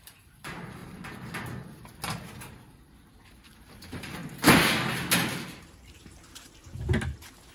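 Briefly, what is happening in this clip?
Thin sheet-metal oven casing panels being pulled off and handled: several sudden clattering bangs and scrapes of metal, spread out with quieter stretches between them.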